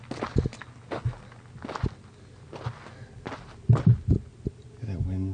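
Footsteps on sand and volcanic gravel, a few irregular steps, with a louder thump about four seconds in.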